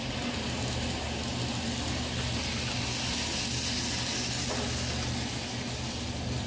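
Kato N-scale D51 steam locomotive model and its passenger cars running past on the track: a hissing rush of wheels on rail that swells to its loudest about three and a half seconds in and then fades, over a steady low hum.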